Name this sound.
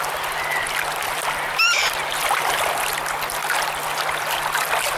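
bird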